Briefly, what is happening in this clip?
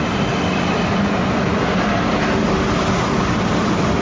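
Two coupled renovated TGV PSE high-speed trainsets rolling slowly past at a station platform as they pull in: a steady rolling rumble with a low motor hum, swelling slightly past the two-thirds mark, with a couple of short sharp clicks.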